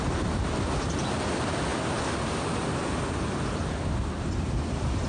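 Loud, steady rush of fast-flowing water in a concrete-lined irrigation canal, mixed with wind buffeting the phone's microphone as a low rumble.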